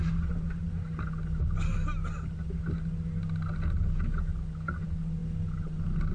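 Wind on the microphone and waves slapping against the boat's hull, over a steady low hum, with a brief splashy burst about one and a half seconds in.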